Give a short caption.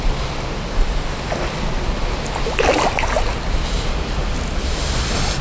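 Wind buffeting the microphone: a steady low rumbling noise.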